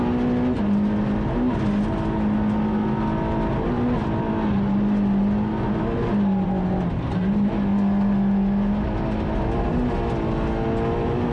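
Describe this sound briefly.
Skoda Fabia R2 rally car engine heard from inside the cabin, running hard at high revs on a gravel stage. Its pitch holds high.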